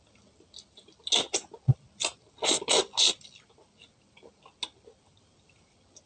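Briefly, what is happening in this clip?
Close-miked chewing of fried chicken, rice and raw vegetables, mostly quiet and wet, with a few loud crunchy bites.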